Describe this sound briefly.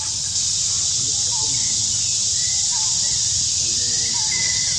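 Steady high-pitched insect chorus, with faint scattered rustles and clicks of a baby macaque's feet in dry leaf litter.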